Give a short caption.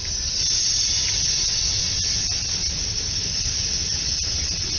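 Freight cars rolling slowly past, a low rumble under a steady, high-pitched hiss, with a few faint clicks.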